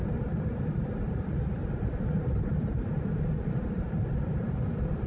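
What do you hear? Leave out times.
Steady low rumble of a car's engine and tyres heard from inside the cabin of the moving car.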